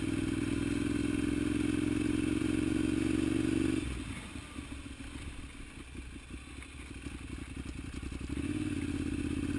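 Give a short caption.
Ducati Monster 795's air-cooled L-twin engine heard while riding.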